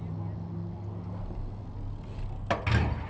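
BMX bike landing hard on concrete: a sharp clack about three-quarters of the way through, then a second knock and a brief rattle, over a steady low hum.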